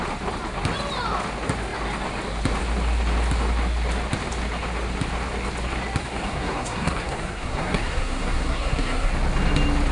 憲明國小, Sanxing Township - Rainy Day
Rainy Day, Thunderstorm, Small village, Traffic Sound, Play basketball, Birdsong, At the roadside
Sony PCM D50+ Soundman OKM II
Yilan County, Taiwan